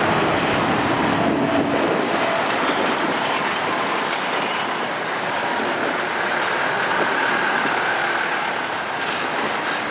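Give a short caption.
Kobelco SK350D hydraulic excavator's diesel engine running steadily.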